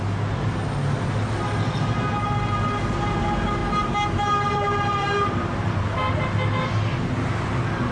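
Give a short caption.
City street traffic noise fading in quickly.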